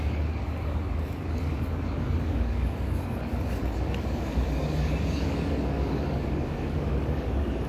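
Steady low rumble of outdoor city ambience, with no distinct events.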